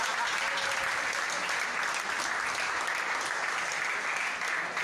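Audience applauding, steady dense clapping close by.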